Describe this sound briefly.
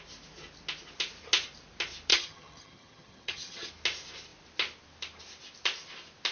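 Chalk writing on a blackboard.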